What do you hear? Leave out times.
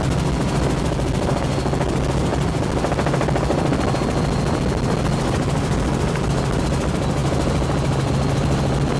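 Robinson R44 Raven II helicopter in flight, heard from inside the cabin: the steady drone of its rotor and six-cylinder Lycoming engine, with a faint high whine that slowly rises in pitch.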